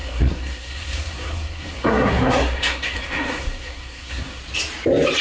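Cloth rubbed across a glass shower screen in a few separate strokes, then, about four and a half seconds in, a loud splash as the cloth is dipped in a bowl of water.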